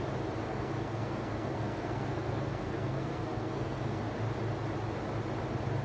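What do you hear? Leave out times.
Hydroelectric turbine-generator unit running, heard from inside its turbine pit: a loud, steady rush of machine noise with a constant low hum beneath it.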